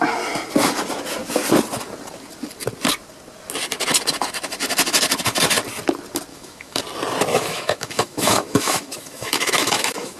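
A box cutter slicing along the packing tape of a cardboard box, with sharp clicks and scratchy rustling of cardboard and tape as the box is handled.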